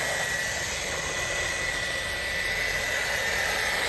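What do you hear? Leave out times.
Small electric motors of 1/16-scale RC drift cars, the brushless UDIRC 1607 among them, running as the cars drive on asphalt. There is a steady high whine that shifts slightly in pitch a few times, over a steady hiss.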